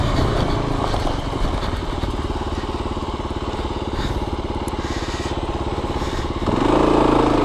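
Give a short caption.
Kawasaki KLR250 dual-sport motorcycle's single-cylinder four-stroke engine running under way on a dirt trail.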